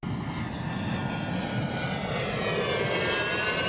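Airplane engine noise, as of a plane flying over, with a whine that rises slowly in pitch, cutting off suddenly at the end.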